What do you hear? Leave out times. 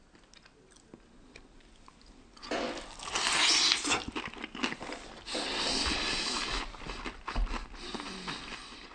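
Biting and chewing crispy fried chicken close to the microphone, the breading crunching.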